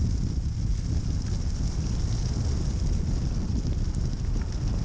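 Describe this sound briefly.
Wind buffeting the microphone in a steady rumble over the hiss of tyres rolling fast on a wet gravel track, on a rig pulled by a running dog team.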